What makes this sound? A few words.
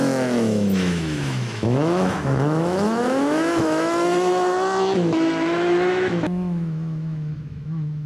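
rally car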